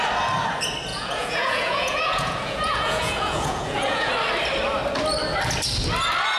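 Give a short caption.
Indoor volleyball rally in a large echoing hall: players call and shout over each other while the ball is struck several times with sharp slaps.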